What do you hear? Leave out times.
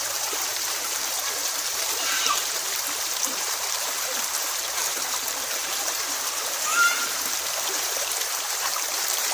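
Shallow jungle stream running over stones: a steady rushing hiss of water. A few short high calls sound over it.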